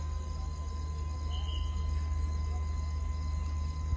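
Crickets chirping in an even, pulsing rhythm over a low steady rumble, with a faint steady tone underneath.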